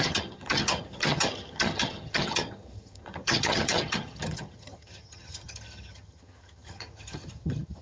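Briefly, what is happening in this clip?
Metal parts of a plow mount on a Honda 500 side-by-side scraping and creaking in short repeated strokes as they are worked loose by hand. The strokes come in three spells.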